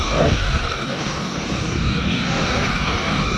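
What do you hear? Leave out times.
Small 390 brushed electric motor of a 1/16-scale RC drift car whining, its pitch rising and falling as the car speeds up and slows, with wind rumbling on the microphone.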